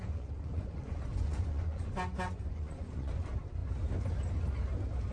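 Vehicle horn tooting in short beeps: a couple right at the start and another about two seconds in. Underneath runs the steady low rumble of the Mercedes-Benz OH 1521 bus under way.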